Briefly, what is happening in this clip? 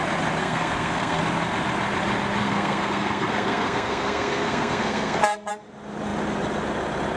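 Heavy diesel truck engines running as big trucks drive slowly past, the sound growing steadily louder as they come close.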